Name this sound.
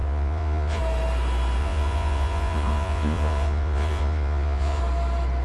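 crane truck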